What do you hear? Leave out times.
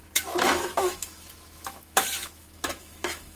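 A flat steel spatula stirring and scraping sliced mushrooms through thick masala in an aluminium pot.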